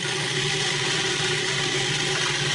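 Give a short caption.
Food processor motor running steadily, puréeing a basil, shallot and pine nut pesto while olive oil is drizzled in through the feed tube.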